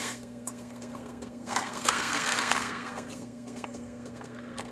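A Lionel model trolley's electric motor whirs briefly along the track about two seconds in, over a steady low electrical hum.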